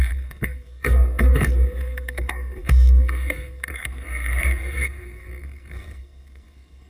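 Mountain bike rolling over a gravel track, its frame and camera mount rattling with sharp knocks and clicks over a heavy rumble of wind and vibration on the microphone. The noise dies away in the last second or two as the bike comes to a stop.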